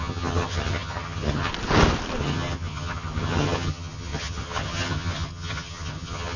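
A large plastic-faced tarp being shaken out and flapped between two people, crinkling and rustling, with a louder whoosh about two seconds in.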